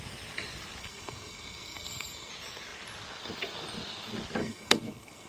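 Steak sizzling in a frying pan, a steady hiss, with one sharp click about four and a half seconds in.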